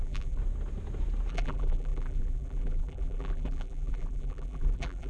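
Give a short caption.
A Jeep driving slowly over a rough dirt trail: a steady low rumble with scattered knocks and rattles as it rides over bumps.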